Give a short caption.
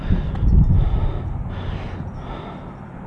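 Santa Cruz Nomad full-suspension mountain bike riding down rock slabs: tyres rumbling and knocking over the rock with rattling from the bike.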